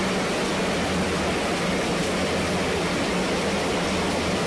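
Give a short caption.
Heavy rain falling steadily on a tent's fabric canopy and the wet ground around it: a loud, unbroken downpour with no thunder.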